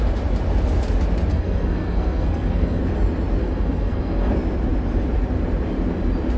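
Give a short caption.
Interior of a moving train carriage: a steady low rumble with a few faint clicks and rattles.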